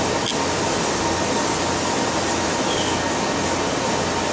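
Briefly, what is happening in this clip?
Steady rushing hiss and hum of a running Kern 400-watt CO2 laser cutting system, with a faint steady whine above it.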